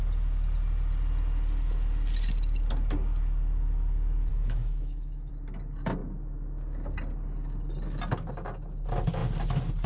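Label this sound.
chains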